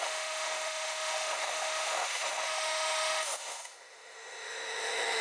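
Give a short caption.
Electric welding arc crackling and hissing steadily.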